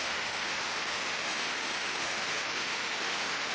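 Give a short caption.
Audience applauding in a dense, steady ovation that starts suddenly as the poem ends.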